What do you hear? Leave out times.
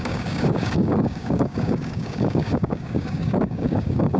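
Dog sled running fast over packed snow behind a team of Samoyeds: a steady rush from the runners, with frequent irregular knocks and rattles as the sled jolts over the trail, and wind buffeting the microphone.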